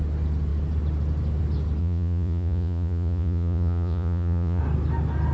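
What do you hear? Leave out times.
A rooster crowing several times, with chickens clucking, over a steady low rumble.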